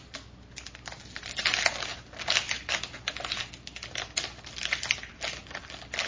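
Crinkling and small clicks of a thin packaging packet being handled and worked open in the fingers, coming in irregular bursts.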